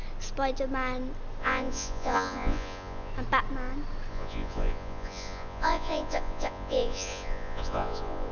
Playground talking games with 1/2H
UK, 8 March 2011, ~11:00